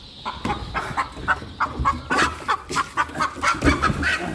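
Giriraj hen clucking in a quick run of repeated alarm calls, about three to four a second, as she is chased and grabbed. Two low thumps are heard, about two seconds in and near the end.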